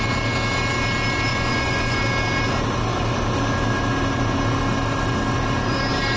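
Hydraulic deck crane running, heard from inside its operator's cab as a steady low drone with a constant hum, joined by a higher steady tone about two and a half seconds in that fades a few seconds later.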